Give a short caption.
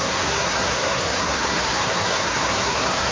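Creek water pouring over a low rock ledge and rushing in white-water riffles, a steady rush.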